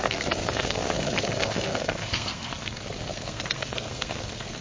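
Shabu-shabu broth bubbling at a boil in a stainless steel pot on a portable butane gas stove: a steady patter of small pops. It grows a little softer after about two seconds.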